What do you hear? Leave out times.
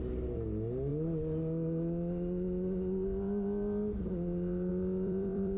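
Kawasaki ZX-25R's 250 cc inline-four running through a DX Generation GPR aftermarket exhaust while riding in traffic, over low wind rush on the camera mic.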